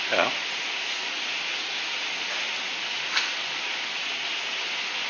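A steady, even hiss with no pitch to it, broken only by one faint light tick about three and a half seconds in; a voice says a short word near the start.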